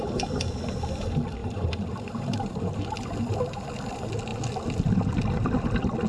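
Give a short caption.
Scuba regulator breathing recorded underwater.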